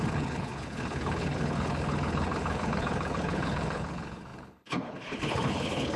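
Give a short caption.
Engine running steadily.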